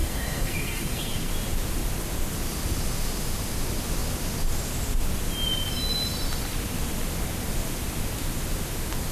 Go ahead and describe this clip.
Recording on a trail at Mont-Belair , Quebec, Canada. Slight wind in the leaves, a thrush and other small birds can be heard, as well as a curious mosquito who got near the mics at the end of the recording. // recorded with zoom H4N
field-recording, mosquitos, nature, woods